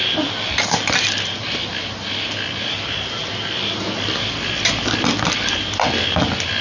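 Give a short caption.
Steel spoon clinking and scraping against a stainless steel plate of puffed rice.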